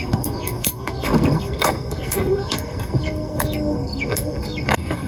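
Wood fire crackling with irregular sharp pops and clicks, while cassava roasts in it. Short falling bird chirps come through among the crackles.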